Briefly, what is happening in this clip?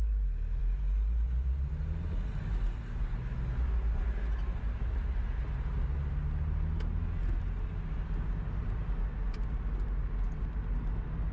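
Car engine heard from inside the cabin, pulling away from a standstill and accelerating. Its note rises and drops back several times as it goes up through the gears, over low rumble and road noise.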